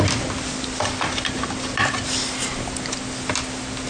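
Small white plastic specimen tubes being set down on a bench and into a glass petri dish: a few faint, scattered light clicks.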